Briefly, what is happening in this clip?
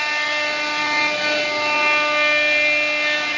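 A 1325 CNC router's spindle whining at a steady pitch as its bit carves a wooden door panel, with the rough hiss of the bit cutting through the wood rising and falling.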